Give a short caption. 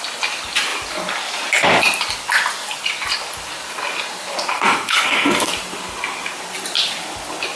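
Wet chewing and lip-smacking of someone eating soft plantain porridge by hand.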